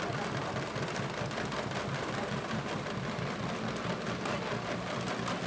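A steady motor hum whose pitch wavers slightly, with a dense scatter of faint ticks over it.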